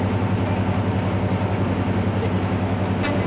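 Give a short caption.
Class 55 Deltic diesel locomotive's twin Napier Deltic two-stroke engines idling with a steady low drone.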